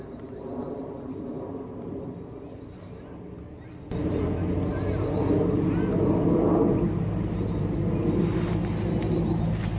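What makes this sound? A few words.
engine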